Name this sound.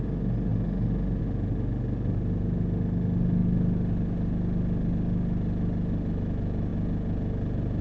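car engine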